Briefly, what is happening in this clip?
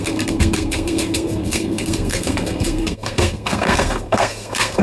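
Fast, light pattering and clicking of sprouted oat seeds shaken from a plastic container and spread over a tray of soil.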